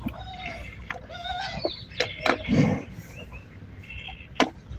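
Water buffalo drinking from a metal tub: faint slurps and gulps with a few sharp clicks. Short wavering animal calls come from farther off in the first two seconds.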